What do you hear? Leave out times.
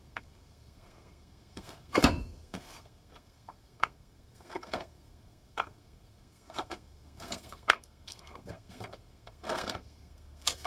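Cast resin orgonite pucks being picked up and set down on wooden deck tiles, making irregular knocks and clicks as they touch the wood and each other.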